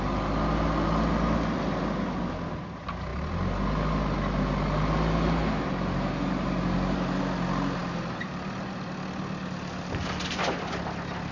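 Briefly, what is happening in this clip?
JCB backhoe loader's diesel engine working, revving up and dropping back several times as it scoops and carries gravel.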